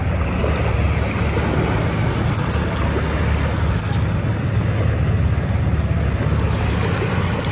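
Sea waves washing steadily over shallow reef water, a deep, even rush, with a few brief faint splashes and trickles of water about two and a half and three and a half seconds in.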